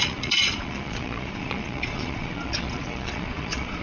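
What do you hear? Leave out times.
Cutlery clinking against a plate now and then while eating.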